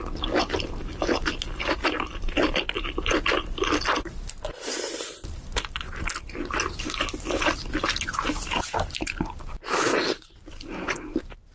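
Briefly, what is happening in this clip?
Close-miked chewing and biting of king crab meat: a dense run of wet clicks and smacks from the mouth, broken by a few brief pauses.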